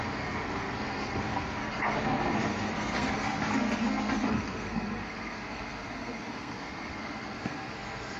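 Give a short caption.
Rotopress rotating-drum rear-loader garbage truck running while bulky waste is loaded, a steady low machine hum under occasional sharp knocks.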